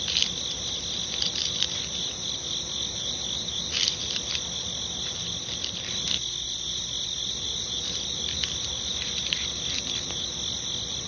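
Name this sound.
electric motor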